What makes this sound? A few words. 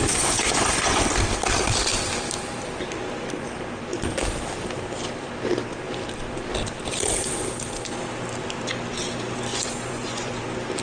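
spoon in ice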